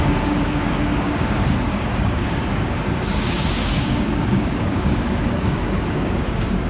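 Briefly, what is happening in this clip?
Humsafar Express passenger coaches rolling along a station platform: a steady low rumble of wheels on rail.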